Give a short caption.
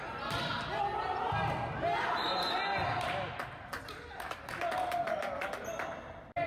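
Voices of players and onlookers calling out through a volleyball rally, with sharp smacks of the ball and its bounces on the hardwood floor echoing in a large gym.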